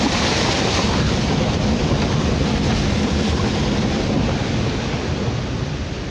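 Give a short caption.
A car's tyres running through shallow floodwater on a track: a steady rushing splash, with wind on the microphone.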